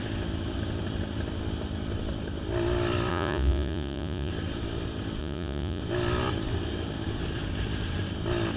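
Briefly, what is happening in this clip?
Engine of a vehicle driven on a gravel forest track, running continuously with its pitch rising and falling in repeated short surges as the throttle is worked.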